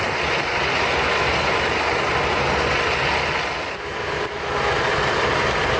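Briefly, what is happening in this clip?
City transit buses running and pulling past close by, diesel engines humming under the hiss of tyres on a wet road.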